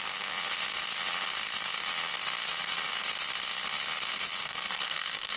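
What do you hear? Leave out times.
Wire-feed welder arc crackling steadily as a bead is laid along a steel bucket's leading edge.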